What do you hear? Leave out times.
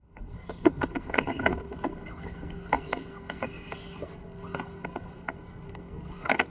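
Knocks and clicks of gear and hands against a plastic fishing kayak, over a steady low hum, as a hooked fish is fought on a bent rod.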